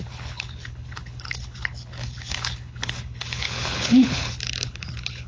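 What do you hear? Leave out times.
Cat licking a Churu lickable paste treat from a small dish: a quiet, irregular run of small wet tongue clicks.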